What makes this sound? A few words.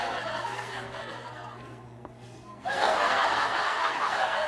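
laughter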